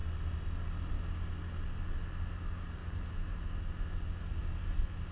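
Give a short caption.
Suzuki GZ150's single-cylinder four-stroke engine running on the move, with wind and road noise.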